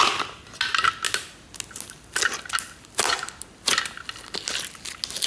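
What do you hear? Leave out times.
Hard plastic pumpkin-shaped container being opened and pulled apart by hand, and thick slime peeled out of it into a glass bowl: plastic clicks and knocks with sticky tearing and crackling.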